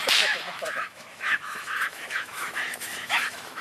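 Leashed shepherd-type dog barking repeatedly, about two barks a second, loudest in the first half-second.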